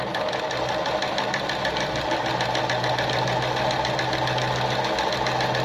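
Singer 306M heavy-duty sewing machine running at a steady speed while sewing a zigzag stitch from a disc cam: a steady motor hum under rapid, even ticking of the needle mechanism.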